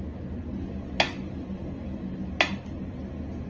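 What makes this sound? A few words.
metronome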